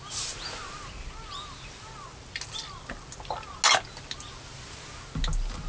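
A bird calls in a series of short arched notes. About three and a half seconds in there is one brief, loud slurp through a drinking straw from a paper carton, then a dull knock as the carton is set down on the wooden table.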